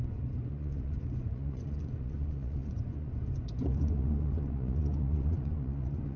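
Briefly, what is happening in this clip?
Steady road noise inside a moving car's cabin: tyre and engine rumble at highway speed.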